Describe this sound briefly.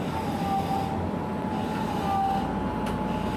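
Inside a stationary electric train.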